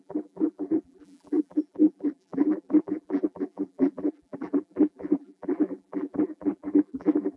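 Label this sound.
fountain pen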